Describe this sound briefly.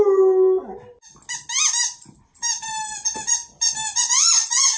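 A dog howling in long, drawn-out, steady notes: three howls.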